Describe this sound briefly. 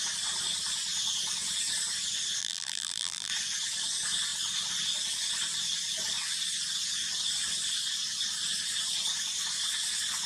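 Steady high-pitched insect chorus, its buzz swelling and fading in a slow regular wave.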